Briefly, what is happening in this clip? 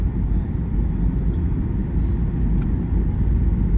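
Airliner cabin noise during the final approach: a steady low rumble of the engines and the air rushing past the fuselage, heard from a window seat.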